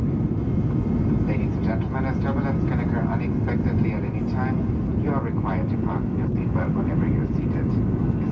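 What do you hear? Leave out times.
Steady, loud cabin roar of an Airbus A320 climbing after takeoff: engine and airflow noise heard from a window seat. A cabin announcement voice over the PA runs through it.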